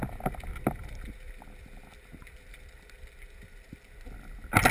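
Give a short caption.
Underwater water noise heard through a camera housing: rushing and gurgling water with bubbles while a diver handles a speared hogfish.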